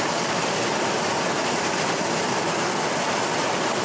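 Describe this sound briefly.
River water flowing in a steady, unbroken rush, even in level throughout.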